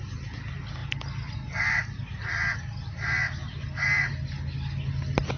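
A crow cawing four times in a steady run, about two-thirds of a second apart, over a steady low hum.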